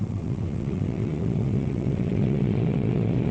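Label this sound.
engine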